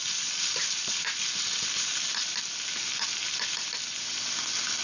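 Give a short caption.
Pieces of pork frying in hot oil in a nonstick pan.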